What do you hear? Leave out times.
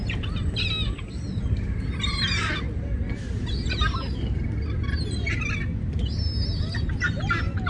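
Gulls calling again and again in short cries, several birds at once, over a steady low background rumble.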